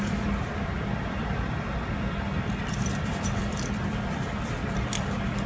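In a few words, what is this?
dog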